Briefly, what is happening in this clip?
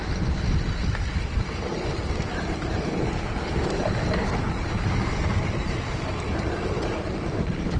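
Wind rumbling on the microphone and mountain bike tyres rolling over a dirt trail, with scattered clicks and rattles from the bike.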